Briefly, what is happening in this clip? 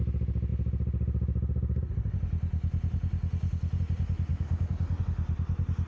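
Motorcycle engine running at low, steady revs, heard from the rider's seat.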